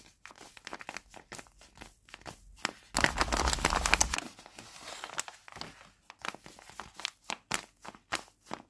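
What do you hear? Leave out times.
Paper and clear tape crinkling and rustling as a handmade paper blind bag is opened and its taped paper squishy is handled and squeezed.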